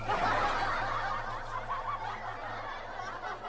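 Laughter: overlapping snickering and chuckling that starts just after the opening and carries on.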